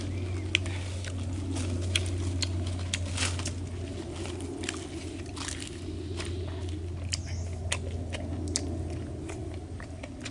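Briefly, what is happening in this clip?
A man eating fish, chewing and crunching.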